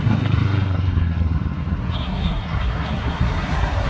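Street traffic: a motor scooter's engine rumbles past close by in the first second or so, then traffic carries on as a steady hum.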